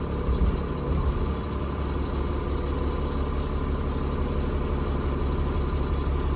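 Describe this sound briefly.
Transbus Trident double-decker bus engine heard from inside the passenger saloon, idling steadily under a low rumble.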